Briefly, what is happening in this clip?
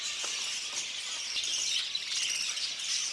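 A flock of caged budgerigars chattering and warbling together, a loud, continuous high-pitched din.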